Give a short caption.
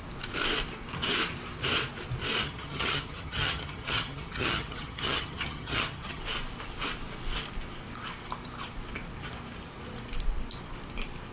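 A person biting and chewing a Pillsbury Cinnamon Toast Crunch cookie: a bite.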